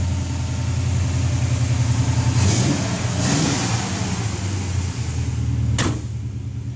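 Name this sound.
car engine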